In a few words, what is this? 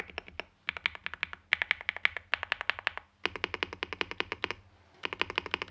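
mechanical keyboard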